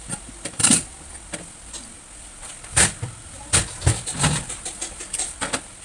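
Kitchen handling noises: a handful of sharp knocks and clatters as a plastic tub and a large round lid are put down and moved about on a steel stovetop. The two loudest knocks come about a second and a half and three seconds in.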